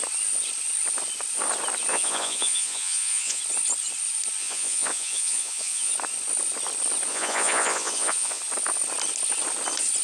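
African elephants moving and shuffling in dry grass and scrub: irregular rustling, soft footfalls and scattered crackles of dry stems and twigs, with bursts of rustling about two seconds in and again around three-quarters through. A steady high-pitched whine runs underneath.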